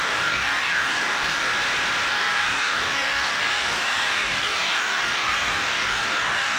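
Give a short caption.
Electric motor and propeller of a Caipirinha fixed-wing FPV drone in flight, heard through its onboard camera: a steady high whine over loud rushing wind.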